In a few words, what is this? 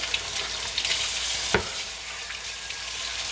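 water tap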